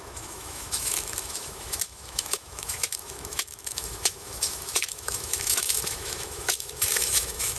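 KA-BAR USN Mark 1 knife chopping into a branch: about nine sharp wooden knocks at uneven intervals of half a second to a second, starting about one and a half seconds in, with scraping and rustling before and after.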